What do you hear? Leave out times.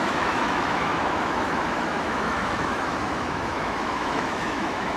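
UK police car sirens.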